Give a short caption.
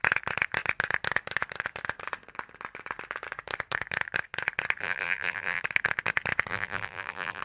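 Rapid, dense crackling clicks close to the microphone, an ASMR trigger that goes on with a couple of brief breaks.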